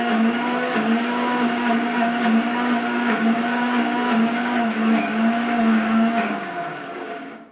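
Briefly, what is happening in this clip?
Electric mixer grinder (mixie) grinding garlic, green chillies and khosla into a paste: a few clicks as the jar is set in place.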